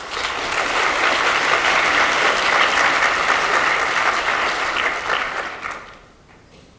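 Audience applauding, a steady patter of many hands clapping that fades out about five and a half seconds in.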